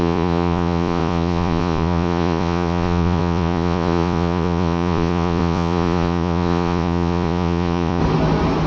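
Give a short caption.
Tram travelling along its track, heard from inside the driver's cab: a steady rumble of the running gear on the rails with a constant low hum underneath.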